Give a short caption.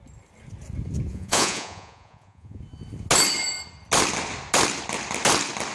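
Pistol shots fired at steel targets, each with an echoing tail: a few spaced shots.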